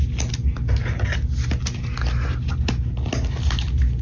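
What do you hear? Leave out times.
Foil wrappers of Panini Prizm basketball card packs crinkling and tearing as packs are opened, with the cards clicking and sliding against each other as they are thumbed through. Scattered small clicks and rustles throughout over a low steady hum.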